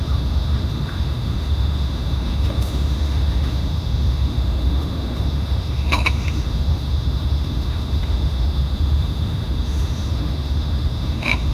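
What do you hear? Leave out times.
Crickets chirring in a steady, high, continuous trill, with a few sharp clicks scattered through.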